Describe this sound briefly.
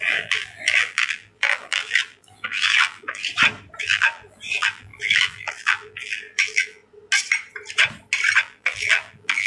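Metal spatulas scraping a thin frozen sheet of ice cream across a stainless-steel cold plate for rolled ice cream.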